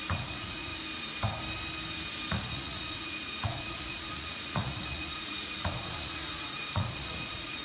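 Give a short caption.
Large ski treadmill belt running with a steady motor whine.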